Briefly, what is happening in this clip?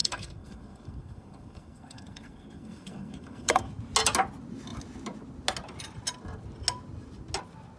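Steel combination wrenches clinking and clicking as they are fitted onto the 17 mm bolt of the serpentine belt's auto-tensioner and hooked onto each other, in a few scattered clusters of sharp metallic clicks.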